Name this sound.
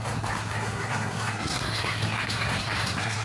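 applause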